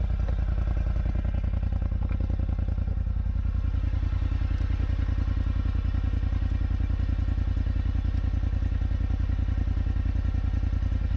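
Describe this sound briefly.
Polaris Scrambler XP 1000 ATV engine idling steadily.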